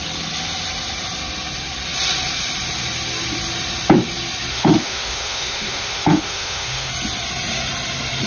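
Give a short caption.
Metal spoon clanking sharply against a large aluminium cooking pot, about ten scattered knocks, as seasoned meat is mixed and stirred in it, over a steady hiss.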